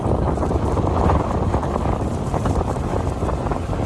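Steady wind rush buffeting the microphone of a phone held out on a moving motorcycle, mixed with the bike's running and road noise.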